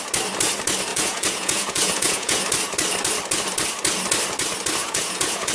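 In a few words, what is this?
drag saw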